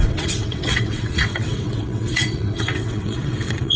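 Kitchen utensils handled on a countertop: scattered light clicks and knocks, one sharper click about two and a half seconds in, and a brief high squeak near the end.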